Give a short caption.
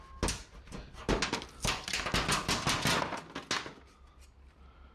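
LED backlight strips and thin metal and plastic parts of a flatscreen TV being pried off and handled by hand: irregular bursts of rapid clicks, clatter and rattling separated by short pauses. A low steady hum runs underneath.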